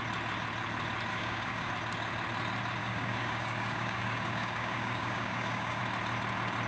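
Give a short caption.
Fire engine running steadily, a constant low drone from its engine.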